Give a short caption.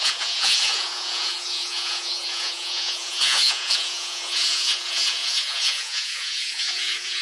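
Vacuum cleaner running with a steady motor whine under the rush of suction, the wand sucking lint out of a clothes dryer, its nozzle now and then knocking and scraping against the dryer's parts.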